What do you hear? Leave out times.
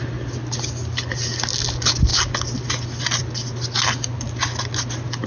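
Hands opening a folded white paper packet.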